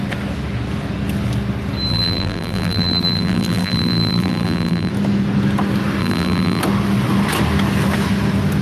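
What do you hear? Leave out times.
Car engine idling with a steady low hum.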